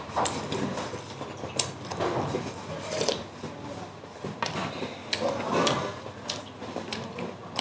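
Eating sounds: a plastic spoon clicking and scraping against a ceramic bowl of soup as it is stirred and sipped, with short slurping and chewing sounds between the clicks.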